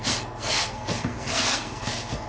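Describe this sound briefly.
Hands kneading a crumbly dough of margarine, flour, sugar and eggs in a plastic bowl.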